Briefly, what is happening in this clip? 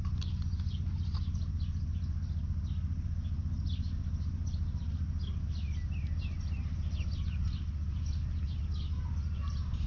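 Small birds chirping and twittering in quick, scattered calls.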